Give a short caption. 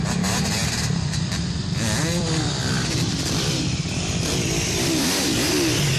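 Enduro dirt bike engines running and revving as the bikes climb over a giant-tyre obstacle, loud and continuous.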